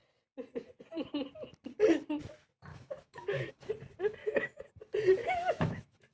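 A person laughing and giggling in a run of short bursts, with a longer, louder laugh about five seconds in.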